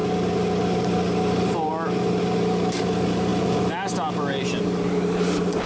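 Abrasive Machine Tool Co. Model 3B surface grinder running under power, its motor, driven from a VFD at about 55 Hz, giving a steady hum with constant tones while the table feeds at fast reciprocation speed.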